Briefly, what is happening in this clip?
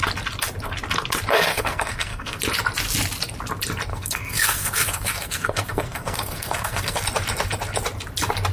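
Close-miked eating: noodles slurped in with chopsticks and chewed wetly, a steady run of smacking mouth clicks broken by several louder slurps.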